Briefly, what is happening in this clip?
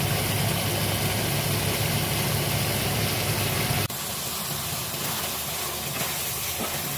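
Chicken in a creamy white karahi gravy sizzling in the pan, a steady hiss over a low hum.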